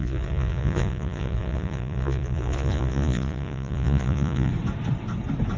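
John Deere 6215R tractor's six-cylinder diesel engine running steadily under the load of a plough, heard from inside the cab as a continuous low hum with a few light knocks.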